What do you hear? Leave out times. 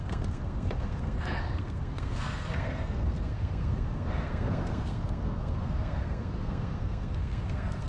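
A steady low outdoor rumble.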